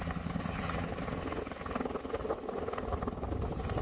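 Helicopter running on the ground, its rotor blades turning with a fast, steady beat over the rumble and whine of the turbine engines.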